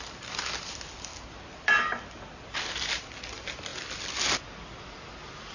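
Clear plastic wrapping crinkling and rustling in short bursts as a new pan is unwrapped, with one sharp knock just under two seconds in that is the loudest sound.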